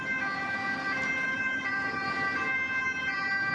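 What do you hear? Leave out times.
Dutch ambulance's two-tone siren sounding continuously, alternating between a high and a low note, as the ambulance drives past on an urgent call.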